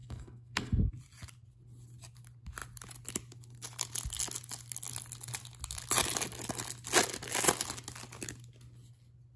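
A hockey card pack's wrapper being torn open and crinkled by hand, with cards handled in between. The tearing and crinkling is loudest from about five and a half to eight seconds in.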